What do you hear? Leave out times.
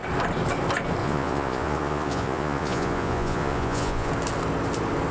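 Caterpillar C7 diesel engine of a truck running steadily, a constant hum with several low tones.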